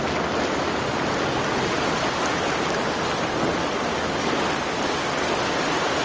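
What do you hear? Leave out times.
Boat engines running under way, over the rush of hull wash and waves.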